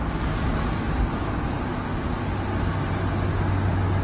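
Dodge pickup's 5.9 Cummins inline-six turbo-diesel heard from inside the cab, with the manual transmission in gear and the exhaust brake holding it back on a downhill: a steady, low, thumping drone over road and tyre noise.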